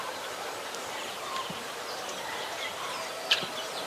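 Birds chirping in short, scattered calls over a steady hiss, with one sharp click about three and a half seconds in.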